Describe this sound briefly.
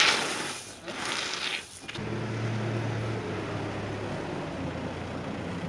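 Construction machinery engine running with a steady low hum.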